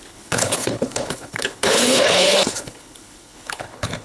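Personal blender motor running loudly for under a second while blending a green smoothie, then cutting off abruptly. Before it come plastic clicks and knocks as the cup is set onto the motor base, and a few more clicks near the end as it is lifted off.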